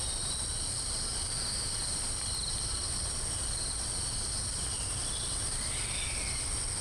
獅潭鄉中豐公路, Miaoli County - Early in the morning
Early in the morning next to the road, Insects, Chicken cry, Binaural recordings, Sony PCM D100+ Soundman OKM II
Miaoli County, Taiwan, 19 September 2017, 05:16